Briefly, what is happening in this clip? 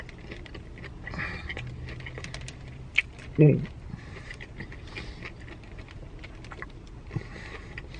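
Close chewing and crunching of an extra crispy fried chicken tender with a pickle slice, a run of small crackles.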